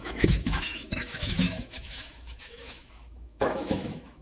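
Polystyrene foam packing pieces being pulled out of a cardboard box, scraping and rubbing against each other and the carton in a quick run of scrapes. It eases off about three seconds in, with one more scrape just before the end.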